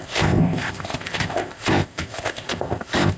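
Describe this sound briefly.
Slime being pressed and kneaded by hand, giving a string of sharp pops and squelches as trapped air bursts.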